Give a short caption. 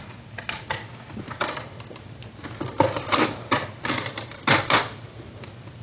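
Plastic screen bezel being pressed onto a laptop lid: its clips snap into place in irregular clusters of clicks and creaks, with short pauses between.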